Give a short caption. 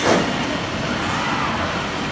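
Steady running noise of a fertilizer bag palletizing line, from roller conveyors, a bag-flattening conveyor and a robot palletizer.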